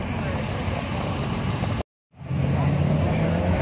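Steady low rumble of vehicle engines and outdoor street noise. The sound cuts out completely for about a third of a second midway, then the low engine hum resumes.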